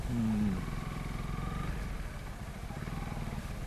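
Honda CRF250L single-cylinder engine running at low speed as the bike slows down, a steady low pulsing exhaust note.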